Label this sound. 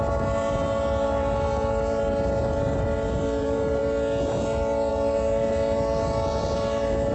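ship horn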